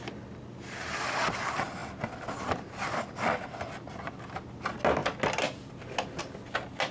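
A VHS cassette being slid out of its cardboard sleeve, a rubbing scrape about half a second in. It is followed by a series of sharp plastic clicks and knocks as the cassette is handled, the loudest about halfway through.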